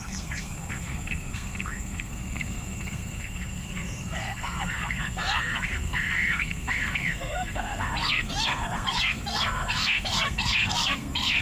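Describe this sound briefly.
Bush quail calling.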